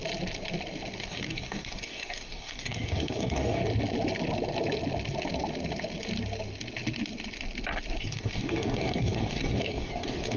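Underwater ambience heard below the surface: a steady low rush of moving water with scattered sharp clicks and crackles, and one louder click about seven and a half seconds in.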